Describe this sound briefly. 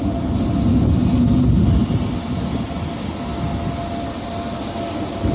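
ICE high-speed train rolling past along a station platform.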